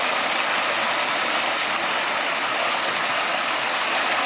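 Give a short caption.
Water pouring steadily from an inlet pipe into a concrete trout pond, a constant rushing splash.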